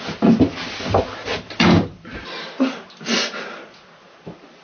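Wooden knocks and clatter of a louvred wardrobe door being handled, with one sharp, loud knock about two seconds in and a scrape a little after three seconds.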